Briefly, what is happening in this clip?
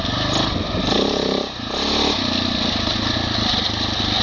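2006 Husaberg FE550e's single-cylinder four-stroke engine running hard under a rider on a bumpy dirt trail, its pitch rising and falling as the throttle is rolled on and off. Occasional short knocks come from the bike hitting braking and acceleration bumps.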